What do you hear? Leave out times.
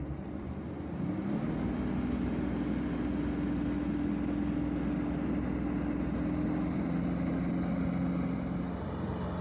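Fire tanker truck's engine running hard to drive the water pump while its roof nozzle sprays, a loud steady hum.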